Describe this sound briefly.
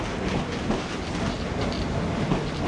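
Heritage electric tram running on its track, heard from on board: a steady rumble of the wheels and running gear, with frequent clicks and rattles.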